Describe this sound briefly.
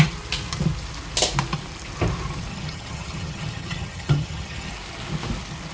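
A spoon scraping and knocking against a nonstick frying pan as small green peppers in seasoning are stir-fried, over a low sizzle.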